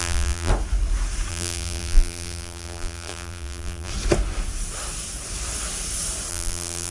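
Hands brushing and turning the glossy pages of a hardcover comic album, a soft paper hiss with a few light taps.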